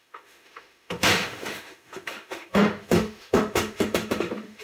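Wooden chair being lifted upright and set down on a wooden floor: a quick series of knocks and clatters, the loudest about two and a half seconds in.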